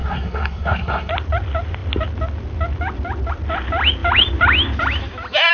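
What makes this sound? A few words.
goat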